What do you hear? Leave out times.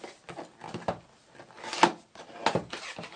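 Packaging of a collectible mystery wand box being opened by hand.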